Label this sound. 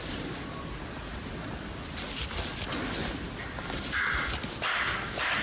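crochet hook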